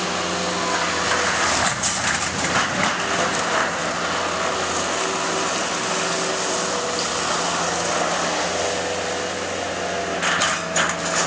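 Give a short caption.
Bobcat 753 skid-steer loader's diesel engine running hard, its pitch rising and falling as it works, while the wooden frame and corrugated sheet metal of a shed crack, splinter and clatter as it is torn down.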